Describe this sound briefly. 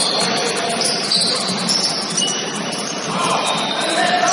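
Indoor basketball game play: a basketball bouncing on a hardwood court with sharp thuds, sneakers squeaking, and players calling out.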